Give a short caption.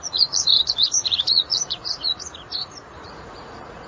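Male painted bunting singing.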